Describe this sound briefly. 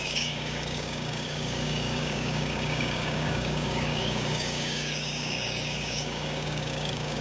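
Timbery M100 portable bandsaw mill running steadily, its small gas engine held at high speed while the band blade cuts lengthwise along a timber as the saw head is pushed down the track.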